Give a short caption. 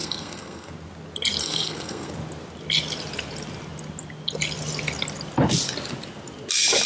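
Petrol spurting and dripping from an outboard fuel line into a plastic cup in irregular squirts, as fresh fuel is pumped through to flush water out of the line.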